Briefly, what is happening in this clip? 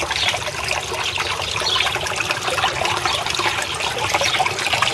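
Water from a small spout pouring into a fish pond, a steady trickling splash.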